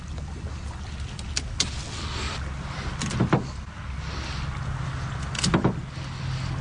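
Air from a pond diffuser bubbling up at the water's surface beside an aluminium rowboat, a steady low rumble, with two louder knocks on the boat about three and a half and five and a half seconds in.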